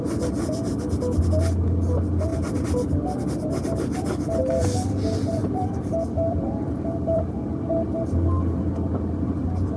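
A pen scratching on paper in many short strokes as a diagram is drawn, over a faint low hum that comes and goes.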